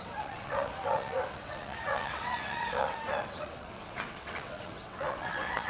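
Chickens clucking in short repeated calls, with a rooster crowing.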